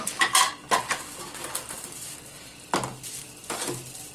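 Small plastic kit parts and their packaging clicking, rattling and rustling as they are handled and taken out of a cardboard box. There is a quick run of clicks about a second in, and two louder short knocks near the end.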